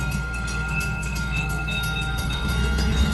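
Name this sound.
diesel locomotive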